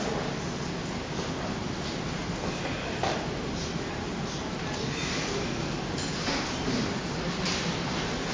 berlin, urban hospital - x-ray department
Urbankrankenhaus / Urban-hospital
waiting for x-ray in the hallway
Berlin, Germany, 10 January 2010, 23:45